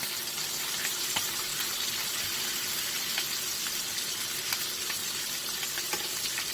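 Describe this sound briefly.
Ribeye steak sizzling in butter in a frying pan, a steady frying hiss.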